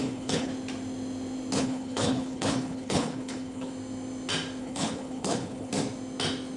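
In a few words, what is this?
hammer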